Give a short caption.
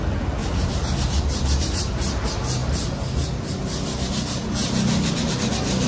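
Fingers and palm rubbing coloured sand into the sticky surface of a sand-art card, a dry scratchy rubbing in quick repeated strokes.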